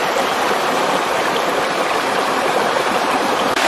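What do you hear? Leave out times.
Stream water rushing over rocks: a steady rushing noise whose tone shifts abruptly a few times.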